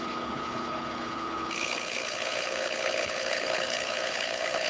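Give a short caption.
Milling machine spindle running with a steady whine.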